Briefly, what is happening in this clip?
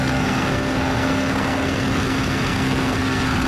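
Car engine and road noise while driving: a steady engine hum with an even background rush.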